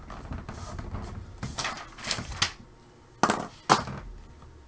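Short knocks and rustles of handling, a cluster about two seconds in and two more near three and a half to four seconds, over a low background hum.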